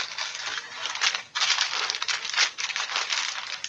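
Small plastic baggies of diamond painting drills crinkling as they are handled, with a short pause about one and a half seconds in.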